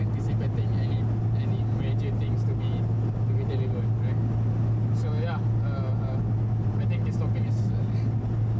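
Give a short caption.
Steady low drone of a car's engine and road noise heard inside the cabin while cruising at constant speed, with a man's voice talking on and off over it.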